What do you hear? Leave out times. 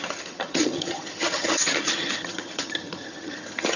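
Stiff plastic sleeve panel crinkling in the hands, with small scattered clicks as the punched-out binder-hole tabs are pushed free.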